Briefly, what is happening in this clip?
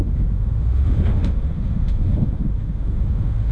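Low, steady rumble of a 4x4's engine and drivetrain crawling slowly over rock ledges, with low, uneven buffeting from wind on the microphone.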